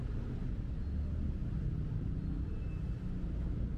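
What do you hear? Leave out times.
Low, steady rumble of street traffic under an even hiss of rain.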